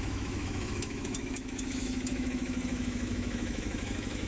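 A steady, pulsing low rumble like an idling engine, with a few light clicks about a second in.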